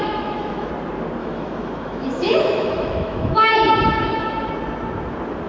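A high voice drawing out long, steady held vowels: one fades out in the first second, and another rises about two and a half seconds in and is held for about two seconds.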